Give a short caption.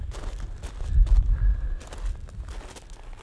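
Footsteps and scuffs on grass as a disc golfer runs up and throws, with scattered sharp clicks and a steady low wind rumble on the microphone.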